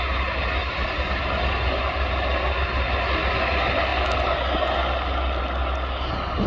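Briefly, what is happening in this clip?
AgustaWestland Merlin 101 helicopter's three turboshaft engines running: a steady whine made of several high tones over a constant low rumble.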